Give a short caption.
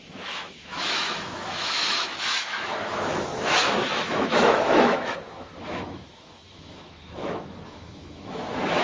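A car being washed by hand, heard from inside the cabin: irregular swishing strokes against the body that swell and fade, with a few brief lulls.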